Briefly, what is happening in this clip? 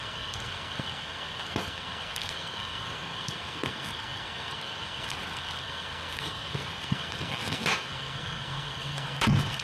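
Hands handling and picking at the packaging of a DVD box set.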